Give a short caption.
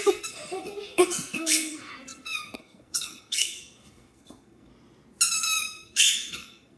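A dog chewing a squeaky toy, setting off a long series of short, high squeaks: a few irregular ones, a brief pause.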